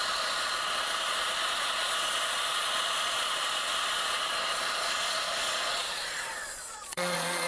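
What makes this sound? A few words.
heat gun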